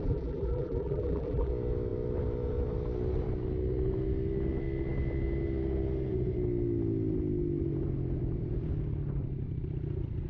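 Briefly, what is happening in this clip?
Dirt bike engine running at a steady speed.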